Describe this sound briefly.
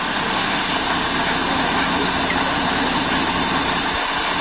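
Heavy diesel engine of a mobile crane running steadily as the crane lifts a helicopter fuselage.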